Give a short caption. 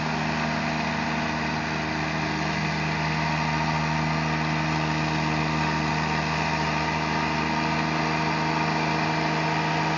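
Engine of a remote-controlled tracked mower running at an even pitch while the mower cuts through tall grass.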